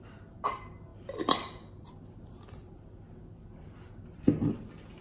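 Light clinks of a metal spoon against small glass jars, two sharp ones about one and a half seconds in, then a dull knock as a glass jar with a metal lid is set down on a wooden table near the end.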